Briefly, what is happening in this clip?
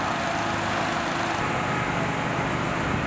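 An engine running steadily under a constant hiss.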